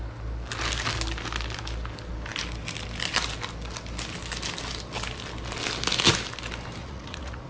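Clear plastic wrapping crinkling and rustling irregularly as an accordion is worked out of it by hand, with the sharpest crackle about six seconds in. A steady low hum runs underneath.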